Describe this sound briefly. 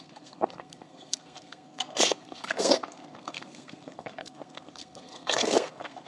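Close-miked eating sounds.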